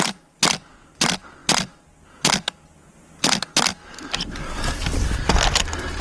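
Airsoft guns firing single shots: about eight sharp cracks at uneven gaps of roughly half a second, then a low rumble from about two-thirds of the way in with three more cracks over it.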